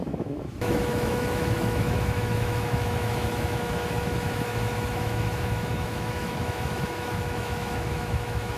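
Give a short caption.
Massey Ferguson IDEAL combine harvester running close by while harvesting wheat: a steady whine over a low rumble from its engine and threshing machinery, with wind buffeting the microphone.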